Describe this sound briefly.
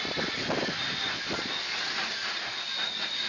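Safari truck rolling over a rough, bumpy track.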